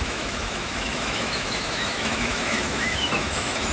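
Steady outdoor background hiss with a few faint, brief bird chirps.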